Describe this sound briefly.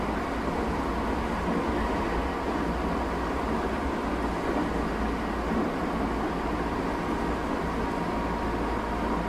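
Tokyo Metro 8000-series armature-chopper train running at speed, heard from inside the car: a steady rumble of wheels on rail with a faint steady whine.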